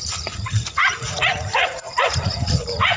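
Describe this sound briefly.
Hunting beagles baying on a chase, in repeated short yelping cries that each fall in pitch.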